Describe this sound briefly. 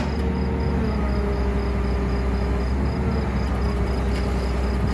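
Scania 113 truck's diesel engine running steadily to drive its hydraulic crane, a constant drone with a held hum.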